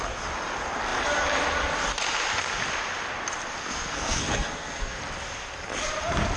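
Ice hockey skates scraping and carving on the ice, heard from a camera worn by a skating player, with wind rushing over the microphone. Several sharp clacks of sticks and puck, the loudest cluster in the second half.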